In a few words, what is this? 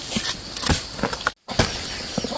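knocks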